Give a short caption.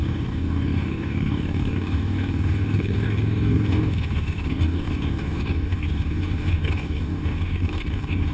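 Touring motorcycle's engine running steadily at road speed, heard from the rider's seat.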